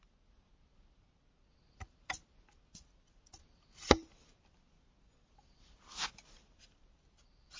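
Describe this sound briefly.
A large knife blade chopping into a bamboo stick.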